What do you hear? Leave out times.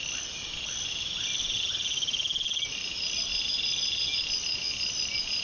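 Night insects, crickets or bush-crickets, chirping steadily in high pulsed trills.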